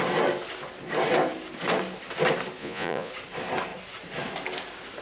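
Screw-type pole jack being cranked up by hand: a string of short scraping, rasping strokes, roughly two a second, growing fainter toward the end.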